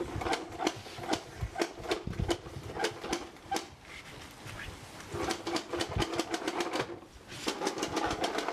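Hand scrubbing of wet teak wood while teak brightener is worked in. It comes in runs of quick back-and-forth strokes, about three or four a second, with short breaks.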